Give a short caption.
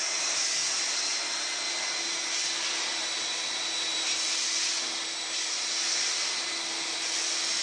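Wet-and-dry canister vacuum running steadily with a high whine, its floor wand sucking water off a wet tiled floor.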